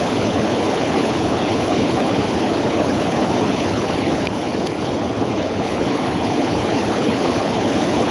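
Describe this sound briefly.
Flowing river water rushing steadily, an even, unbroken noise.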